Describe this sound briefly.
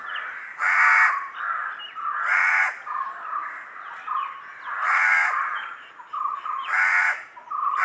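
Birds calling.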